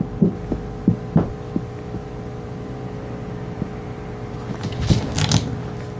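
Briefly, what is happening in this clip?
Two cats scuffling on a wooden floor, with no cries.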